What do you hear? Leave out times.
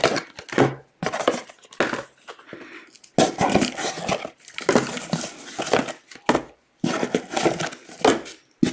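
Cardboard case and hockey card boxes being handled: boxes slid out of the case and set down in a stack, with irregular rustling, scraping and light knocks.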